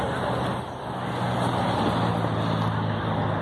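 A motor vehicle's engine running steadily close by, a low even hum that grows stronger about a second in, over crowd chatter.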